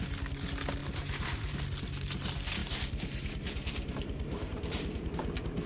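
Rustling and crinkling of a sealed cardboard model-kit box being handled and opened by hand, with a sharp knock near the end as the box meets the desk.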